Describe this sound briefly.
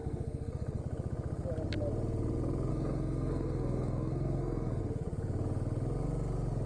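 Royal Enfield single-cylinder motorcycle engine running under way at low speed.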